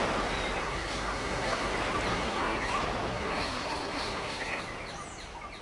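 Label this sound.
birds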